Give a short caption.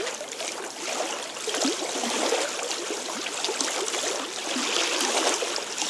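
Small waves lapping and splashing against the stones and edge of a lakeshore, an irregular run of soft splashes.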